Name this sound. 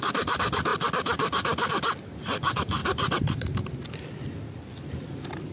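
saw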